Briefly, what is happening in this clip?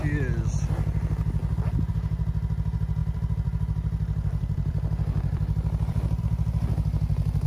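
Rotax 600 ACE three-cylinder four-stroke engine of a 2021 Ski-Doo Tundra LT snowmobile idling steadily in deep cold, its engine pre-warmed with a block heater.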